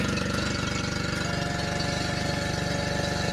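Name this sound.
outboard motor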